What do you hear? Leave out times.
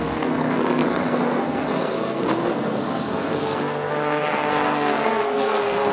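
Lola T70 Mk3 coupé's Chevrolet V8 race engine accelerating through the gears and downshifting, its pitch repeatedly rising and dropping as the car passes on track.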